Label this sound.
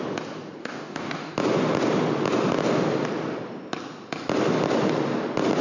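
fireworks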